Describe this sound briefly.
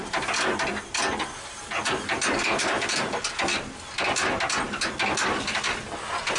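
Taylor-Dunn electric utility cart driving over bumpy grass, its body and chassis rattling and clattering in a dense, irregular run of knocks.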